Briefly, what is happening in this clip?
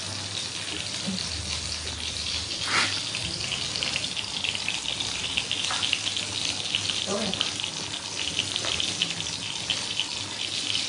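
A steady crackling hiss, with a few faint short knocks here and there.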